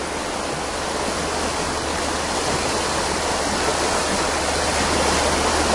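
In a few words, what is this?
stream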